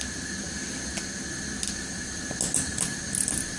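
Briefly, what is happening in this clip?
A metal spoon scooping honey from a jar.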